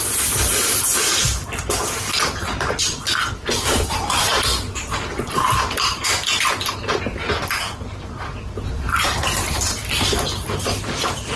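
A person biting into and chewing glazed fried chicken close to the microphone, in irregular bursts of short, sharp chewing and crunching noises.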